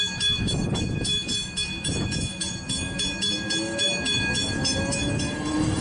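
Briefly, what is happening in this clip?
Westinghouse Hybrid level-crossing bell ringing in rapid, steady strokes.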